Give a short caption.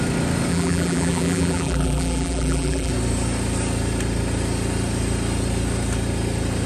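A rubber pet-hair removal tool scraping across carpet in repeated quick strokes over a steady motor hum.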